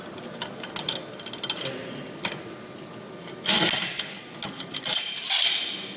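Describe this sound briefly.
Scattered light clicks and taps of handling at a workbench.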